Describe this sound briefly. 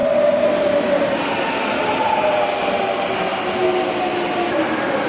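Electric commuter train pulling into a station platform.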